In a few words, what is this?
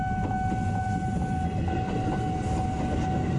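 crossing bell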